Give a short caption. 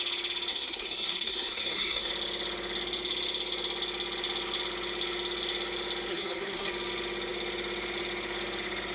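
Scroll saw running steadily, its number 7 precision-ground-tooth blade moving up and down and slowly cutting an interior compound cut through a block of wood.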